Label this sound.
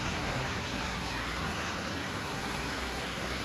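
vehicle engine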